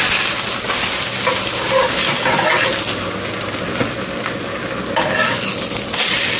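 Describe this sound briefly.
Corn tortillas sizzling in a little oil in a nonstick frying pan, a steady hiss, while a metal spatula scrapes and taps the pan a few times as they are flipped and lifted out.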